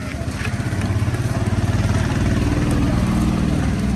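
A small engine running steadily at idle close by, swelling about a second in and staying loud. A single sharp knock of a knife on the fish and block comes at the very start.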